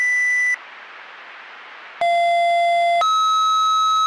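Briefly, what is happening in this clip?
Two sets of two-tone sequential fire dispatch paging tones over radio hiss.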